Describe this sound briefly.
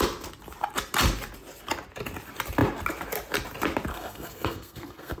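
Cardboard product box being opened by hand: an irregular string of sharp clicks, taps and scrapes as the tuck flaps are pulled free and the inner tray is slid out.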